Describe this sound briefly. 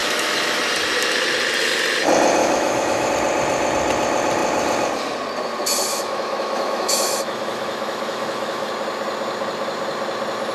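Radio-controlled model construction machines at work: a steady whine of small motors as a miniature conveyor carries soil and drops it off.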